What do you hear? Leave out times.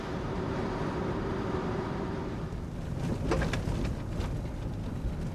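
An SUV driving along a road: steady engine and road noise.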